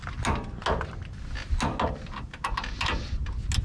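A torque wrench ratcheting as two nuts are tightened toward 103 foot-pounds: a string of irregularly spaced sharp metallic clicks, some with a short ring.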